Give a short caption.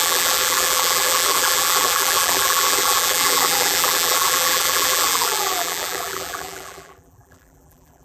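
Sun Joe electric chainsaw cutting into a tree trunk.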